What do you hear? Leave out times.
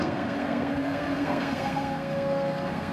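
Caterpillar 320D tracked excavator working: its six-cylinder diesel engine runs steadily under hydraulic load while the boom lifts a bucket of soil, with a whine whose pitch shifts and a few sharp knocks from the bucket and linkage.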